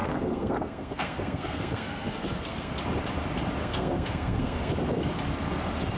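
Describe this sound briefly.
Construction-site din: the diesel engines of cement mixer trucks running, with scattered knocks and clanks throughout.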